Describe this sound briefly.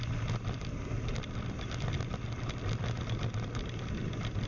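Wind noise on an action camera's microphone during a fast mountain-bike descent of a dirt trail, a steady low rumble with constant small knocks and rattles from the tyres and bike over rough ground.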